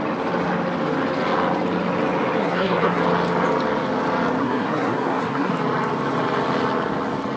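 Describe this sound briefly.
Steady engine drone with several held tones, like a passing aircraft or motor boat, over outdoor background noise.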